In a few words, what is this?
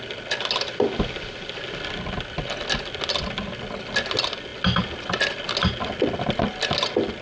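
clockwork automaton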